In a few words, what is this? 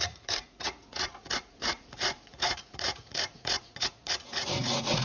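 wire brush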